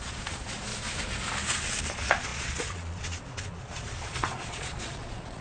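Workbench handling noise: a steady rustle with two sharp taps, one a little over two seconds in and one about four and a half seconds in.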